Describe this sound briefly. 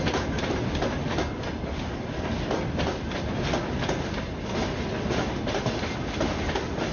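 Freight wagons of a long freight train rolling past close by, their wheels clattering steadily over the rail joints in a continuous clickety-clack over a rumbling undertone.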